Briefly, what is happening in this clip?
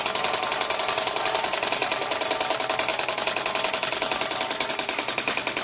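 Wood-fired Stirling engine running at about 350 rpm, its crank and linkages making a fast, even mechanical rattle.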